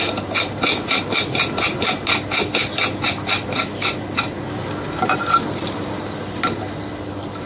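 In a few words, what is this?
bolt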